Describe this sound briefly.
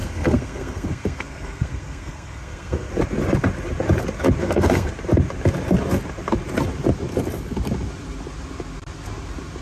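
A cat clawing and biting at a cardboard box: irregular scrapes, scratches and knocks of claws and teeth on cardboard, coming in bursts with short pauses.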